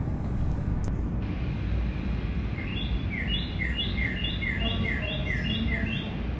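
A run of short, bird-like falling chirps, about two a second for a few seconds in the middle, over a steady low room rumble.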